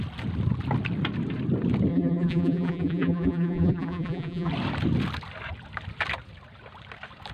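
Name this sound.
wind, fishing net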